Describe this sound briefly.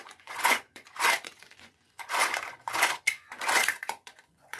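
Hard plastic toy fruit and vegetable pieces clattering and knocking together as they are taken out of a plastic basket and dropped onto a mat: a long run of short rattles.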